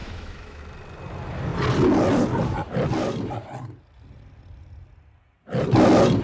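The MGM studio logo's lion roars twice over a low rumble. The first roar comes about two seconds in; after a short quiet gap, a second, louder roar comes about six seconds in.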